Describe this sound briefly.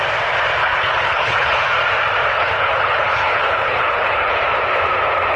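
Boeing 767-300ER airliner's jet engines running loudly through touchdown and the landing rollout: a steady rushing noise with a whine that slowly falls in pitch.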